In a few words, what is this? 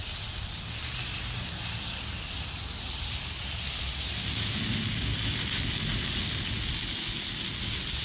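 frying meat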